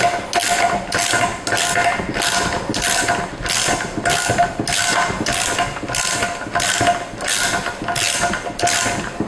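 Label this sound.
ratchet wrench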